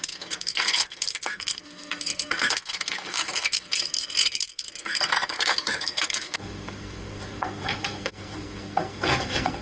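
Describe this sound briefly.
Angle grinder with a cut-off disc cutting through steel nails clamped in a bench vise.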